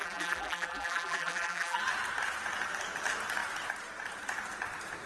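Spectators applauding after a table tennis point: many quick hand claps over a crowd haze, easing slightly toward the end.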